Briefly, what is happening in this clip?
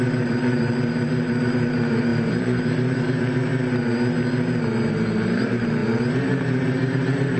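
Quadcopter's brushless motors and propellers buzzing in flight, recorded from a camera mounted on the airframe. Their pitch keeps rising and falling as the throttle changes.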